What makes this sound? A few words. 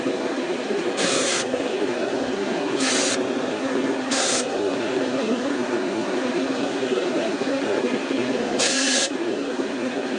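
airbrush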